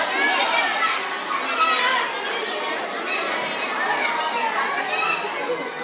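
A group of young children talking and calling out over one another.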